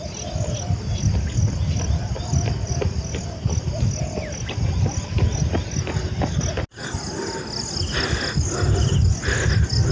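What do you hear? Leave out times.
Chorus of insects chirping in a steady, even pulse, over an uneven low rumble.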